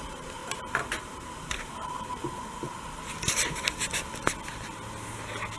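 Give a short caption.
Camera handling noise.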